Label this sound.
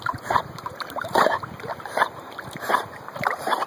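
water splashing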